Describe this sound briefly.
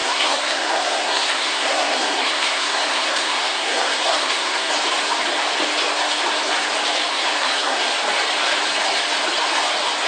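Aquarium water bubbling and splashing steadily from a heavy stream of bubbles in the tank, with a faint steady hum underneath.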